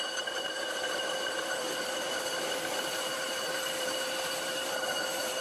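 Carbide insert facing a spinning cast iron brake disc on an old bench lathe at 200 RPM: a steady scraping cut with a high ringing tone and its overtones running through it. The lathe holds its speed under the cut without stalling.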